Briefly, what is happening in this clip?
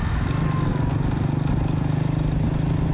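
Motorcycle engine running steadily under way, with wind rushing past.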